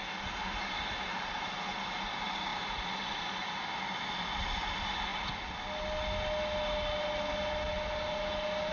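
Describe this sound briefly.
Steam tank locomotive moving a train of coaches slowly, with a steady hiss and rumble.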